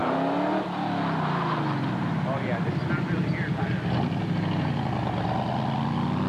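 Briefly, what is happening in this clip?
Sports car engine revving up and falling back over and over as the car is driven hard through an autocross course, with the pitch climbing and dropping with each acceleration and lift.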